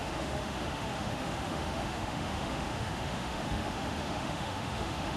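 Muddy floodwater torrent rushing through a washed-out road crossing: a steady, even rush of water noise that starts a moment in.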